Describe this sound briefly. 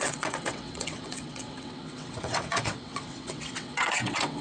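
Cooling shroud and sheet-metal top cover being fitted onto a Dell PowerEdge R710 server chassis.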